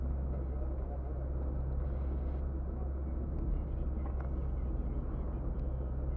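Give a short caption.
Interior noise of a moving car picked up by a dashcam: a steady low drone of engine and tyres on the road at cruising speed.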